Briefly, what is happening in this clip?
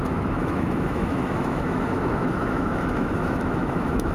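Steady road and engine noise heard from inside a moving car's cabin.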